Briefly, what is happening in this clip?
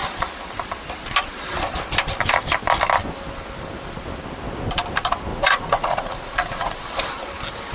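Small metal clicks and taps as the top mount, washer and nut are fitted by hand onto the threaded shock rod of a coilover front strut.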